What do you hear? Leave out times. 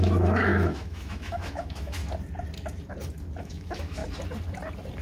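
Puppies almost three weeks old whining and squeaking in many short, high cries that rise and fall, among small wet clicks and smacks as they lap at mush in a metal pan.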